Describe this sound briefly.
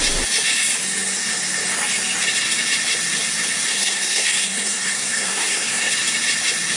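Sandblast nozzle hissing steadily in a blast cabinet as abrasive strips rust and old paint from an antique cast-iron coin bank.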